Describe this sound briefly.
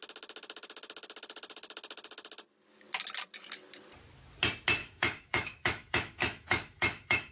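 A hammer striking the pin that fixes a cast-aluminium handle in a steel hatchet head resting on an anvil, each blow ringing.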